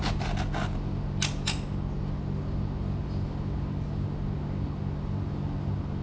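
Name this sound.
wrench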